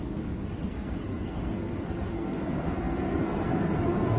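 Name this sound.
subway train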